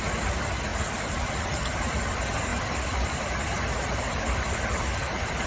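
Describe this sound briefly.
Steady rumble and rush of an airliner in cruise flight, heard from inside the aircraft: engine and airflow noise with a deep low drone.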